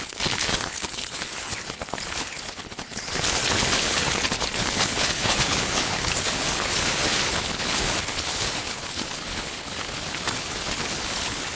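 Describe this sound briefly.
Road noise inside a moving car, played back sped up so it turns into a crackling high hiss.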